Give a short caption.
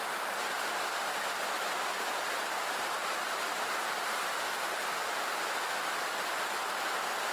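Shallow creek water flowing over a rocky riffle: a steady, even rush.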